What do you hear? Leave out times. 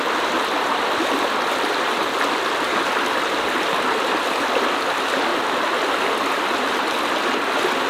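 Creek water rushing steadily, with a few brief faint clicks.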